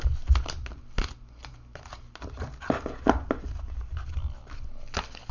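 A tarot deck being shuffled by hand: a quick run of papery card slaps and rustles, mixed with low thuds of handling.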